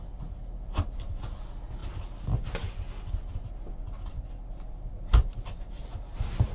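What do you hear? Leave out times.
Upper Deck Exquisite Basketball hobby box and its inner case being opened and handled: scattered clicks, knocks and light rubbing as the lid is lifted and the case is taken out.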